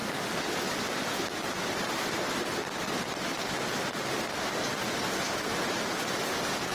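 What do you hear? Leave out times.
Hurricane Sandy's wind blowing through a stand of trees, with rain falling, as a steady rushing noise that swells a little with the gusts.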